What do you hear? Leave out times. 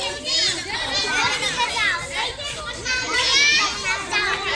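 A crowd of young children chattering and calling out all at once, many high voices overlapping without a break.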